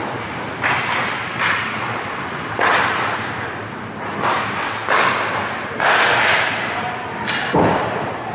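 Hockey skate blades cutting and scraping on the ice in a string of short, sharp swishes, with one heavier thump near the end.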